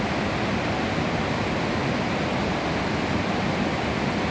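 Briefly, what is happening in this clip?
Steady rain falling on leafy trees: an even, unbroken hiss.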